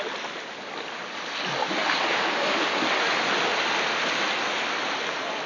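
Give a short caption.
Ocean surf breaking and washing up a beach in repeated surges.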